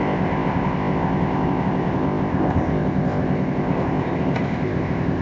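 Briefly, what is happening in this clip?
Singapore MRT train running in a tunnel, heard from inside the carriage: a steady rumble of wheels on rails with a motor whine.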